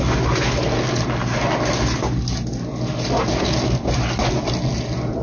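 Soft rustling and crinkling of a rolled diamond-painting canvas and its clear plastic cover film being unrolled and handled, with a few sharper crackles.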